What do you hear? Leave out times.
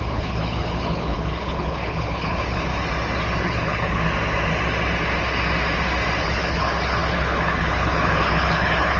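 Aircraft engines running with a steady low hum.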